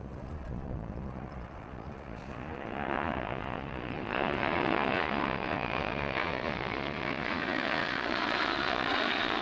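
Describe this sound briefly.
A six-ship formation of L-39 Albatros jet trainers passing overhead, their turbofan engines a loud rushing jet noise with a high whine.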